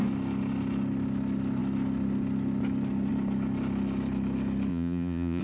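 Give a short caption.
Small boat's outboard motor running steadily with the boat under way.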